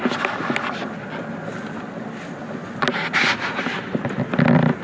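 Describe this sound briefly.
A vehicle driving over a gravel road, heard from inside the cab.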